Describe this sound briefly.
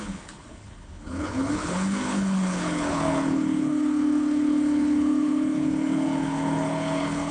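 Modified 1.8-litre Ford Crossflow four-cylinder engine running on an engine dyno.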